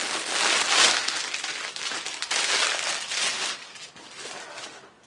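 Packaging crinkling and rustling as items are handled and lifted out of a box, loudest about a second in, then dying down after about four seconds to a few faint rustles.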